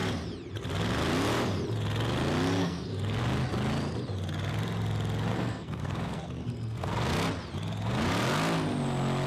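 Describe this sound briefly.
Rock bouncer buggy's engine revving hard in repeated bursts of throttle, the pitch rising and falling, as it climbs over rocks and tires.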